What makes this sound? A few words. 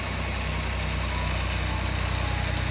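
tractor engine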